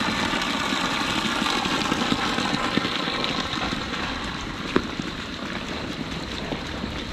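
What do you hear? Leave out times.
Heavy storm rain falling steadily, a dense even hiss.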